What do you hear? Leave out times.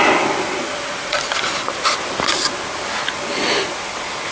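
Scattered clicks and taps of test leads and clips being handled and disconnected.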